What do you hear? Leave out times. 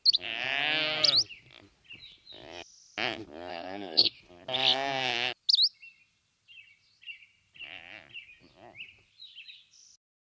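Animal calls: a few long, wavering bleat-like cries.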